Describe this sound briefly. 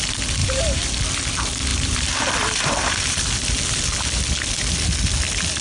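Water spraying from a splash pad's ground-level jets.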